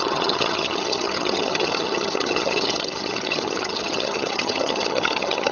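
A thin stream of water draining through a hole in the bottom of a plastic basin and splashing steadily into a plastic bucket below.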